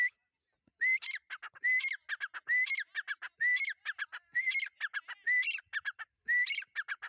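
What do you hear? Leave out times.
Grey francolin (teetar) calling loudly.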